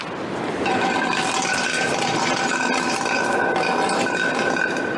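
Draw balls being stirred and rattled together in a pot, a dense clatter of small clicks as they are mixed before the next one is drawn. A few steady tones sound underneath.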